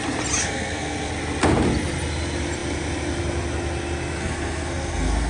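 A vehicle engine idling steadily, with one sharp, loud bang about one and a half seconds in.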